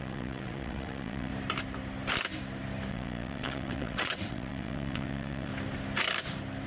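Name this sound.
impact wrench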